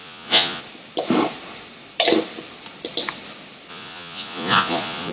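Scattered clicks of a computer mouse and keyboard, in short irregular groups with quiet between them.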